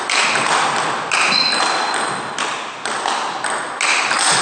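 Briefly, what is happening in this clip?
Table tennis ball hit back and forth in a backhand topspin rally, the ball cracking off the bats, one a Donic Acuda S3 rubber on a Butterfly Primorac Carbon blade, and bouncing on the table in a quick, even rhythm.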